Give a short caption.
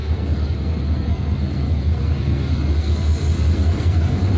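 Freight train of covered hopper cars rolling slowly through a rail yard.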